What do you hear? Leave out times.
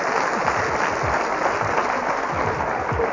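Studio audience applauding, a steady clapping from a large crowd.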